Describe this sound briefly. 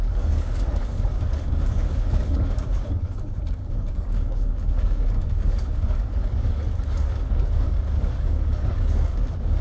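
Mercedes-Benz Sprinter City 45 minibus driving.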